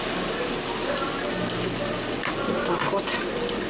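Vegetables sizzling steadily in a frying pan while they are stirred and scraped with a wooden spatula. A few sharp knocks of kitchen utensils come a little past halfway, the loudest sounds.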